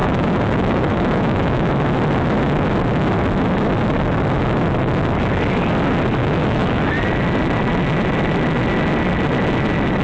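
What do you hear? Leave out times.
Electric motor and propeller of an FPV aircraft in flight, heard through the onboard camera's microphone as a loud, steady rush with a thin whine.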